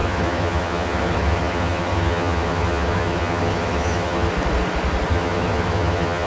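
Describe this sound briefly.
Steady hiss with a low hum underneath, unchanging throughout: background noise of the recording.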